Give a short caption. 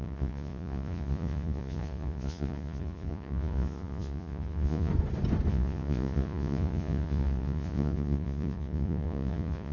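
Vehicle driving over a rocky gravel track, heard from inside the cab: a low rumble of tyres and body on the rough ground, with irregular knocks and clatters as stones strike underneath.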